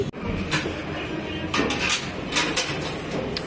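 Sharp metallic clinks and clatters from a stainless steel dog cage and its steel food bowl, several separate knocks spread over a few seconds.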